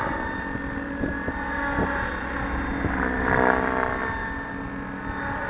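Align T-Rex 700 RC helicopter in flight: the steady whine of its drivetrain and rotor blades, swelling louder a little before the middle as it passes. Wind buffets the microphone.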